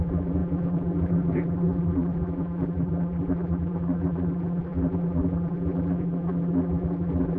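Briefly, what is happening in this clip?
Steady road and engine noise inside a car cruising on a motorway, with a constant low hum running under the tyre rumble.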